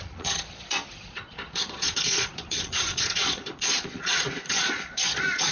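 Hand ratchet clicking in rapid runs as the sump (oil pan) bolts are run down lightly, with one sharper click about half a second in.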